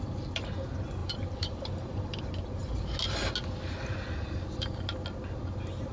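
Ramune soda bottle being drunk from: faint scattered clicks of the marble and bottle, and a short rushing noise about two and a half seconds in, over a steady low rumble in a car cabin.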